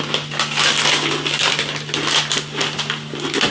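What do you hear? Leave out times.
Crunchy, rolled tortilla chips (Takis Fuego) being bitten and chewed close to the microphone, a string of irregular crisp crackles, with the foil crisp bag crinkling now and then. A steady faint low hum sits underneath.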